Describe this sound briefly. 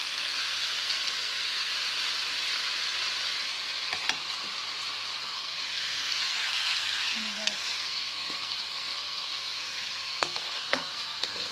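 Chunks of mutton liver sizzling steadily in hot oil in a frying pan, with a few light knocks scattered through.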